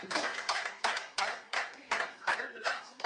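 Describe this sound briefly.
Audience clapping.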